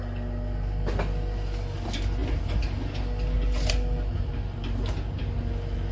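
A few scattered light knocks and clicks of cut timber being handled at a stopped miter saw, the sharpest about four seconds in, over a low steady hum.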